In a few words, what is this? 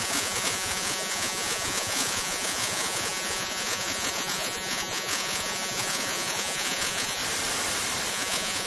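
static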